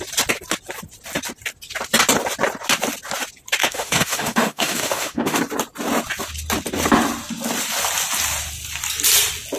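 Clear plastic wrapping crinkling and rustling as it is pulled off moulded plastic chair parts, with many irregular sharp crackles.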